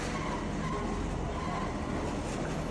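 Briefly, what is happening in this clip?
Otokar Arma II armoured vehicle's Cummins 12-litre diesel engine running steadily as the vehicle creeps and turns slowly.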